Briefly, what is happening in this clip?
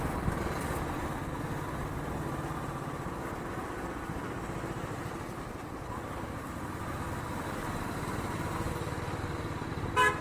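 A motorcycle engine runs steadily at low riding speed in traffic, with a dense low pulsing.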